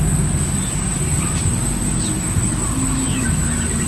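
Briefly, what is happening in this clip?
Chickens clucking.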